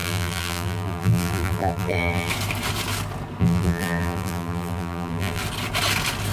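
Cut cabbage leaves rustling and crinkling in irregular bursts as they are handled and dropped by hand from a plastic colander into a pan of vegetables, with a few small taps.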